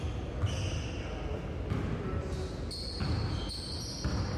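Basketball game on an indoor court: the ball bouncing, and sneakers giving short high-pitched squeaks that start and stop abruptly, echoing in a large hall.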